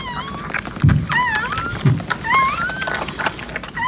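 Newborn Maltese puppy crying in a string of short, high, squeaky cries that slide up and down in pitch, about five of them. Two dull thumps come about one and two seconds in.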